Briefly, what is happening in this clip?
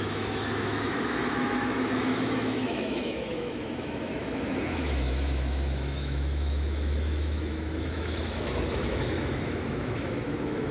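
Heavy diesel dump trucks driving past one after another, their engines running loud and close, with horn toots among them.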